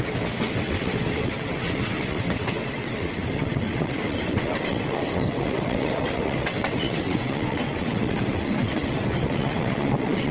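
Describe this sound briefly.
A train running at speed, heard from inside the carriage: a steady rumble of wheels on the rails, with a clack from the rail joints now and then.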